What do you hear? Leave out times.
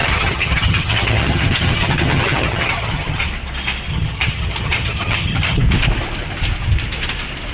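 Homing pigeons cooing at the loft, with wing flaps as birds take off from the landing board.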